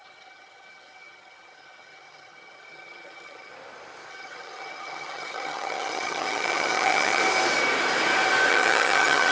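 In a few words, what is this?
train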